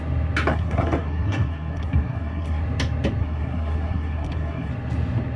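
A steady low machine hum in a kitchen, with a few sharp knocks and clacks as a cabinet is reached into and a plastic oil container is taken down and handled.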